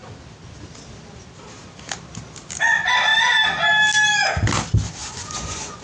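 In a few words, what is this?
rooster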